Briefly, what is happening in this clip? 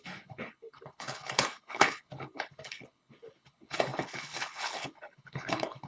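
Hands opening a cardboard hobby box of Upper Deck SP Authentic hockey cards and pulling out and stacking its foil card packs: irregular rustling, crinkling and scraping.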